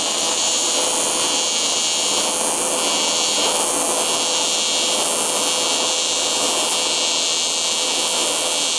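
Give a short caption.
AC TIG welding arc from a PrimeWeld 225X on 1/8-inch aluminum, a steady high buzz.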